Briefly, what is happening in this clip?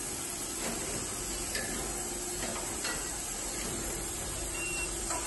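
Automatic wire-terminal crimping machine running.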